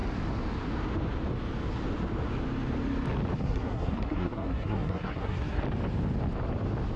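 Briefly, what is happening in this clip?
Wind rushing over the on-board camera microphone of a moving motorcycle, a steady loud noise with engine and road noise underneath.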